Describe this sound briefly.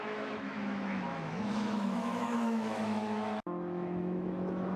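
Historic DTM touring cars and DRM racing cars passing at speed, their loud engines rising and falling in pitch through gearshifts. One pass follows another, and the sound jumps abruptly between them a few times.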